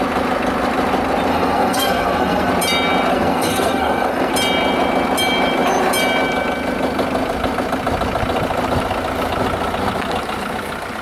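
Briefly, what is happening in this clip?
Passenger train passing over a level crossing.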